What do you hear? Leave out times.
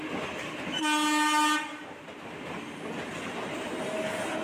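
An LHB express train hauled by a WAP-7 electric locomotive running through at speed, its wheels clattering over the rail joints.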